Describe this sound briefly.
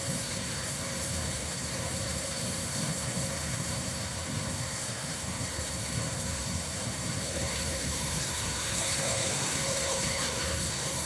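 Small brushed DC motor running hard, overdriven on purpose to burn it out.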